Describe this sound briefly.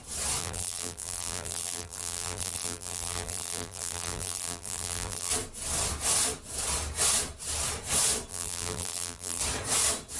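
One-man crosscut saw, freshly sharpened and set, sawing by hand through a dried mulberry log.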